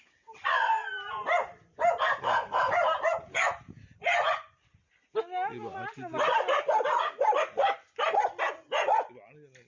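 Several dogs barking in quick, repeated barks, in two long bouts with a short break about halfway through.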